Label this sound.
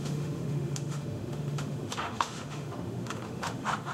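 scissors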